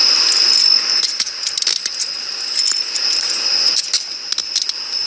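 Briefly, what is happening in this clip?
Steady high-pitched chorus of night insects trilling.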